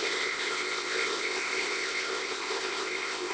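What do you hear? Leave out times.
Small electric food processor running as it chops mushrooms and a clove of garlic into a paste.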